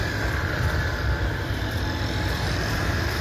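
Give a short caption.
Boeing 777-300ER's twin GE90-115B turbofan engines running at takeoff thrust as the airliner accelerates down the runway.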